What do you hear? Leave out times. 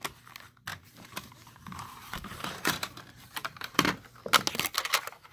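Plastic smoke detector being handled and fitted back onto its mount: a string of irregular sharp plastic clicks and knocks with light rustling between them.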